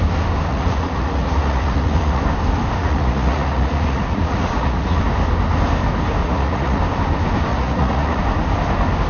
Interior train tunnel, underground, metro, subway, cutting, bridge, underground station
other-train-passing, travel, above-ground, tube, tunnel, metro, overground, travelling, light-rail, train, underground, field-recording, moving, interior, subway, other-train-passes, cutting, train-passing